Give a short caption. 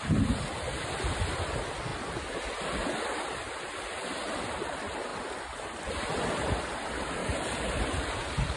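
Steady rush of wind and shoreline surf.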